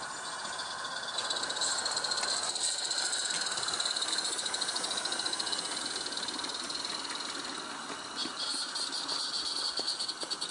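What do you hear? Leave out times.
Small Roundhouse live steam garden-railway locomotive running, a steady steam hiss with rapid chuffing.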